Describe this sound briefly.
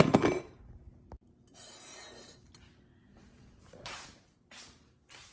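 A couple of sharp knocks and clatters on a kitchen counter.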